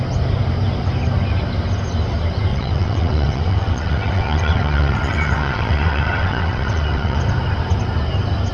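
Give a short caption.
Outdoor morning birdsong: many birds chirping and calling at once, over a steady low rumble.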